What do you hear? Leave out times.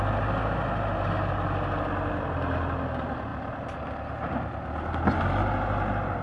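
Belarus 510 tractor's diesel engine working under load, pulling a trolley loaded with soil that is stuck in deep mud.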